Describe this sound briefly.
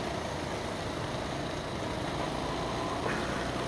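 Motorcycle engine running steadily while riding on a wet street.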